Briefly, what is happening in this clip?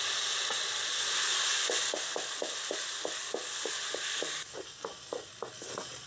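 Ground green tamarind chutney paste tipped into hot oil in a metal pan.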